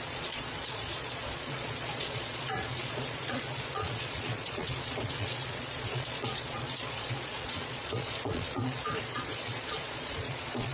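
Squid rings and thick masala gravy sizzling gently in a metal pan while a wooden spatula stirs them. Irregular clicks and scrapes of the spatula against the pan run through it, bunching up about two-thirds of the way through.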